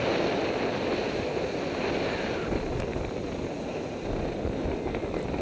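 Wind rushing over the microphone of a camera carried by a moving skier, mixed with the steady hiss of skis sliding over snow.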